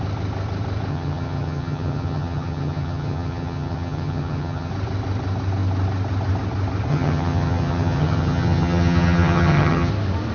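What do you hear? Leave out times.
Road traffic.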